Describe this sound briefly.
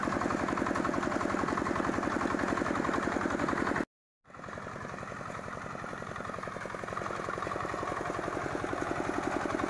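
Walk-behind power reaper's engine running steadily under load as the machine cuts rice, with a fast, even firing rhythm.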